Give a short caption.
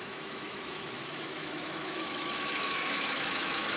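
Renault K4M 1.6-litre 16-valve petrol engine running steadily at idle, heard close up in the engine bay, with a steady whine above the engine sound.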